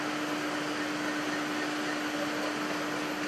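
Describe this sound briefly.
BWE SheathEx 550 aluminium cable sheathing line running: a steady mechanical whir with a constant hum.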